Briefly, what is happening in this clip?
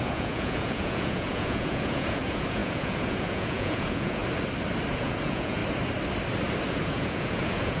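Victoria Falls: the Zambezi's water plunging into the gorge and churning on the rocks below, a steady, even roar.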